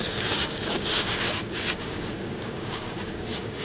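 Soft, scratchy rubbing and rustling right up against the microphone, as in close-up ASMR ear cleaning, for about the first two seconds, followed by a few faint light ticks.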